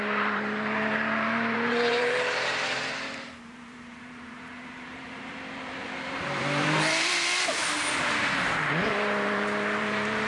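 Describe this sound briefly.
Nissan Skyline R33 GT-R's twin-turbo straight-six accelerating hard through the gears, its pitch climbing in each gear and dropping at each shift.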